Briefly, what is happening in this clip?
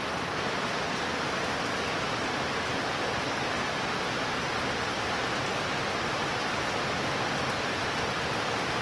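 Heavy rain falling in a steady, even hiss that does not change.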